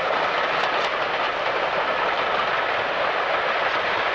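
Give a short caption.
Unrebuilt Bulleid Battle of Britain class three-cylinder Pacific No. 34072 working a passenger train past and away, with steady exhaust and the coaches' wheels clicking over the rail joints.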